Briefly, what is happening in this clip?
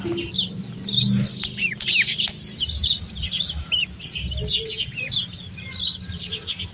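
Ducklings peeping continuously, a rapid stream of short, high-pitched calls from several birds at once.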